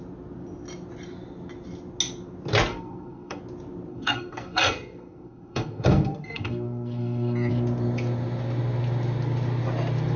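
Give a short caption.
Kitchen counter clatter: scattered knocks and clicks from handling a plate, a knife and a cream cheese box over a low steady hum.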